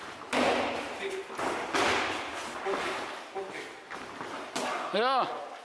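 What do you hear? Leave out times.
Boxing gloves striking hand-held training pads: an irregular series of sharp slaps and thuds, with voices talking between the strikes.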